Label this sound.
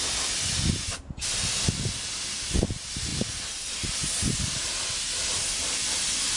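spray gun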